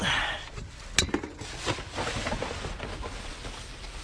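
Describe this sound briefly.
Black plastic garbage bags rustling and crinkling as gloved hands rummage through them in a dumpster, with scattered knocks and clunks of rubbish being moved.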